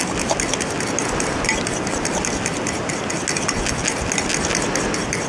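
A hand utensil whisking a ketchup-and-mayonnaise sauce in a small bowl, with quick, irregular clicks against the bowl.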